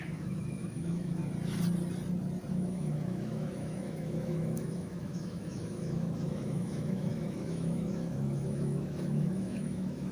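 A motor running steadily with a low, slightly wavering hum, with a couple of faint clicks.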